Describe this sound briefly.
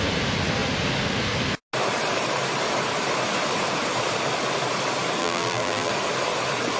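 Waterfall roaring: a steady, loud rush of falling water.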